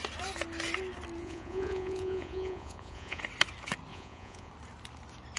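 Small plastic zip-lock bag of coriander seeds being handled and opened: scattered soft crinkles and clicks, with a couple of sharper clicks about three and a half seconds in. A faint held voice, like a child humming, runs from about a half to two and a half seconds in over a low steady rumble.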